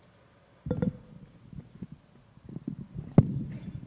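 Handling noise on a microphone as it is picked up and moved: low thumps and bumps starting about a second in, then a sharp knock near the end, the loudest sound, followed by a low rumble.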